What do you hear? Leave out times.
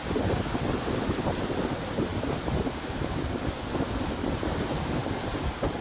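Small lake waves breaking and washing onto the shore in a steady, surging rush, with wind on the microphone adding a low rumble.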